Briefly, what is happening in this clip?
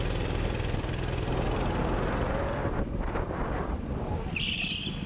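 Go-kart engines running steadily with a low rumble, heard from on board a kart lapping the track.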